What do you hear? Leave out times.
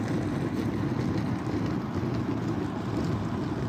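A steady low rumble of street traffic as a city bus approaches from down the road.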